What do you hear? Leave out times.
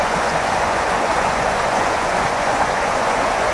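Steady rush of a flowing stream.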